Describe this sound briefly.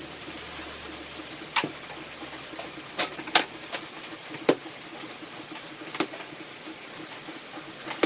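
Laminated plywood panels set down one by one on a stack, each giving a sharp wooden clack, about seven in all.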